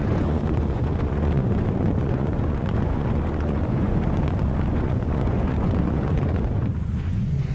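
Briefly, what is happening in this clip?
Loud slipstream wind buffeting the camera microphone at the open door of a skydiving plane, mixed with the aircraft's engine.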